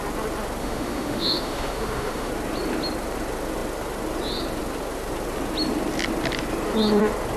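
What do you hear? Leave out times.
Insects buzzing close by.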